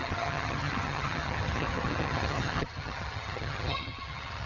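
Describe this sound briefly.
Inflatable raft riding down an enclosed water slide tube: rushing water and rumbling, with repeated low thumps as the raft bumps along the tube walls.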